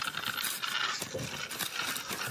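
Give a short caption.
Small die-cast toy car wheels rolling and scraping over rough, gritty concrete, giving an irregular run of crunchy crackles and small clicks.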